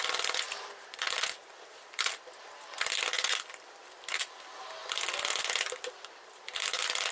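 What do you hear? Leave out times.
Tarot cards being drawn from a deck and laid down one after another onto a spread on a table.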